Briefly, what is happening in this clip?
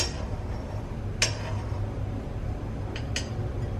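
Steel spoon clicking and scraping against an iron pan as it moves crisp, charred onion pieces in oil.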